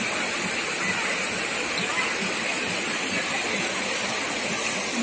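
Steady, even hiss of a shallow mountain river running over stones.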